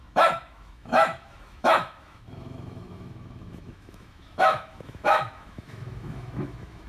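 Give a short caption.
Small dog barking in bursts.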